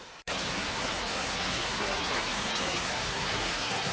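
Loud, steady rush of fast-flowing mountain water, cutting in suddenly about half a second in.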